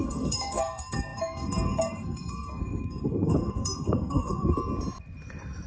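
Cowbells on grazing cows clanking irregularly, several bells with overlapping ringing tones. They stop about five seconds in.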